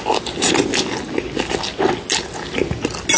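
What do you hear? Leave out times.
A person chewing mouthfuls of instant noodles close to the microphone: a run of irregular short clicks.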